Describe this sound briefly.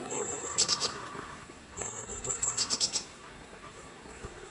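Small birds calling.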